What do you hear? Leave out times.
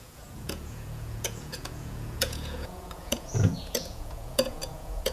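Irregular sharp clicks and light clinks of a utensil against a mixing bowl as cake batter is mixed.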